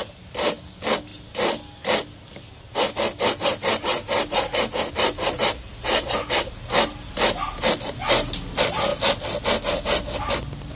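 Engine valve being hand-lapped into its seat with grinding compound: the valve of a Super Kama 12 HP single-cylinder diesel's cylinder head twisted quickly back and forth with pliers. A gritty rasping, about four or five strokes a second, in runs with brief pauses.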